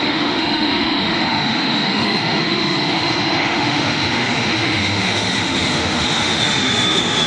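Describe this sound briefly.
Boeing B-52 Stratofortress's eight jet engines roaring as the bomber flies low past and overhead. A high whine rides on the roar, holds steady.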